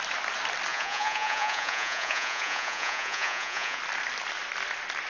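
A large auditorium audience applauding, a dense steady clapping that eases slightly toward the end.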